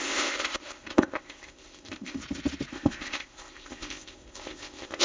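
Tissue paper rustling as it is handled, then a glue stick rubbed onto paper in a quick run of short strokes, with a sharp tap near the start and another near the end.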